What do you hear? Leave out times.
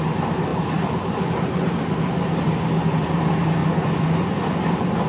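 Steady rumble and hum of an Indian Railways passenger train running, heard inside the coach.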